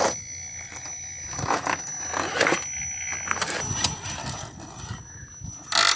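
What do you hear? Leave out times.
Radio-controlled rock crawler being driven over bare rock.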